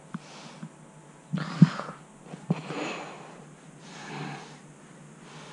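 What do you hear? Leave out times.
A person breathing audibly close to the microphone, four noisy breaths in and out, with a few light knocks and a low steady hum underneath.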